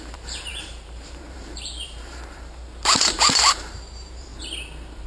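Airsoft gun firing a quick string of about four shots in two close pairs, about three seconds in. Birds chirp faintly in the background.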